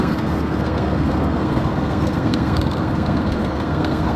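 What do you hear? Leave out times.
Steady road and wind noise inside a moving vehicle at highway speed, with a constant hum running underneath.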